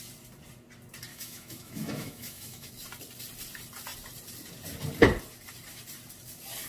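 Kosher salt shaken from a canister onto buttered corn cobs on a foil-lined tray: a faint patter of grains, with one sharp knock about five seconds in.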